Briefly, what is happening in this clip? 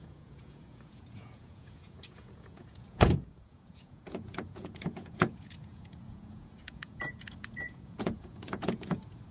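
2013 Hyundai Sonata power door locks being cycled: repeated sharp clicks and clunks from the lock switch, handle and lock actuators on a car whose power locks keep failing.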